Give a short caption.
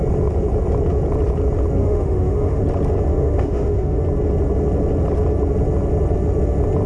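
Steady rolling and wind rumble of a ride along a paved bike path, with a few sharp clicks and rattles.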